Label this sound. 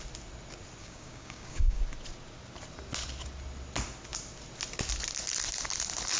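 card pack wrapper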